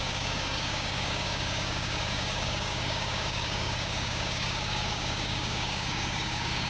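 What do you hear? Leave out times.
Large 36-inch sawmill band saw running and cutting through a log.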